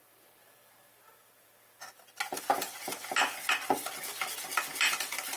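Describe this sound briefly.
Food being mixed in a stainless steel bowl.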